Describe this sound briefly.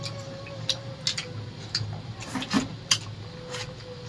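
People eating rice and curry with their hands from steel plates: scattered soft clicks, smacks and chewing noises.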